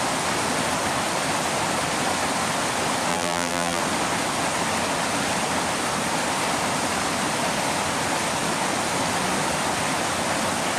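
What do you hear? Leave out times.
Mountain creek rushing over boulders in shallow whitewater rapids: a loud, steady rush of water.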